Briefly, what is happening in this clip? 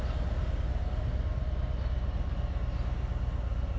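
Car driving: steady low engine and road rumble.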